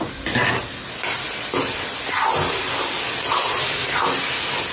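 Steel spoon scraping and stirring thick grated-carrot halwa in a metal kadhai, in strokes about once a second. The halwa is being stirred constantly at its final drying stage, with no liquid left, so that it does not catch and burn.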